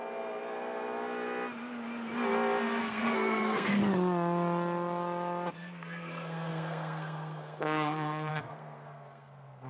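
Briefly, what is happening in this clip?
Kia Picanto rally car driven flat out on a tarmac stage, its engine revving up through the gears and dropping on each shift and on braking, heard over several passes.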